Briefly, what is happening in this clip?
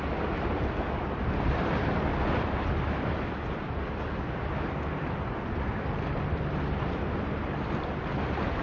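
Strong wind rushing and buffeting across the microphone, over the wash of open sea water and a low steady hum.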